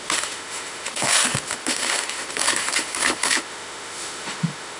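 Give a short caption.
Metal spoon stirring cocoa cake batter in a plastic food container, clicking quickly against its sides.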